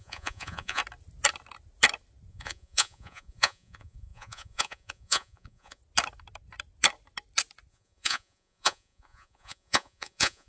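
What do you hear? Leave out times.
A pair of deer antlers rattled together as a hunting call.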